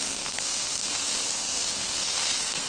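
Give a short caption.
Fish lula-kebabs on skewers sizzling over hot charcoal, with fat dripping from them onto the coals and a few sharp crackles.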